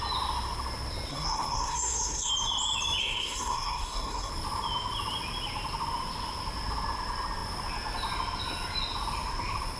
華龍巷, Yuchi Township, Nantou County - In the woods
Birds singing, in the woods